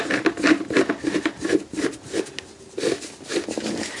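Irregular scrapes, rustles and light knocks as carpet-covered cat tree parts are handled and a post is twisted onto its bolt.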